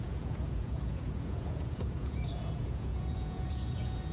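Outdoor pond-side ambience: a steady low rumble of wind on the microphone, a thin steady high-pitched whine, and scattered short bird chirps.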